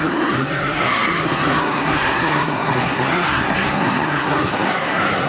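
Handheld gas torch burning with a steady rushing hiss as its flame is swept over wet epoxy resin to pop surface bubbles.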